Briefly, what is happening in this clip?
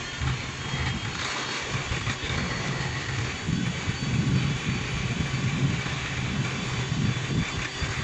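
Light, irregular clicks and rattles.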